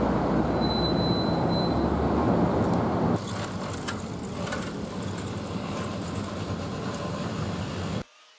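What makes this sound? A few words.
police siren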